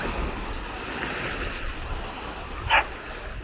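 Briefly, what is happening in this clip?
Small Baltic Sea waves breaking and washing up on a sandy shore, with wind buffeting the microphone.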